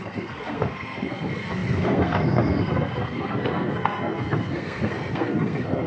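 Wind rushing over the microphone of a rider moving along a road, mixed with traffic noise; the rush swells about one and a half seconds in.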